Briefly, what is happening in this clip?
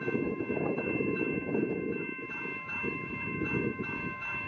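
A level-crossing warning bell rings steadily, signalling an approaching train.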